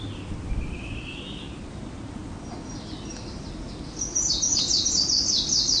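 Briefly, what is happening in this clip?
Songbirds singing.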